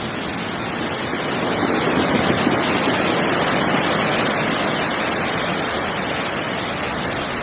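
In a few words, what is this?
stream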